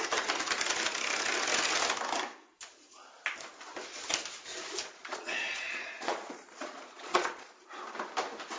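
Corrugated cardboard tearing in one long continuous rip for about two and a half seconds as a long box is torn open along its length. This is followed by rustling, scraping and light knocks of the cardboard being handled and the box opened up.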